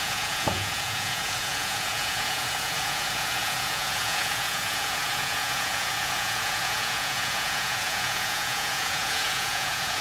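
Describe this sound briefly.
Chicken pieces sizzling steadily in sugar browned to a smoking caramel in a hot aluminium pot, the browning step of a Dominican pollo guisado.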